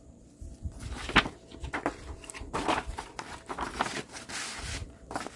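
Paper rustling and crinkling as the pages of a paper manual are handled and turned, in a string of irregular swishes, the loudest about a second in.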